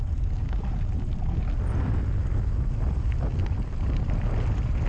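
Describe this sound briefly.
Wind buffeting the microphone of a camera on a bicycle riding over gravel, with the rumble and rattle of tyres and bike on the rough track underneath.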